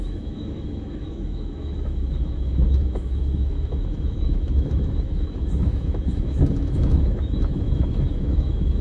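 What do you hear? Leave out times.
Maruti Suzuki WagonR being driven slowly, heard from inside the cabin: a steady low rumble of engine and tyres on a rough dirt lane.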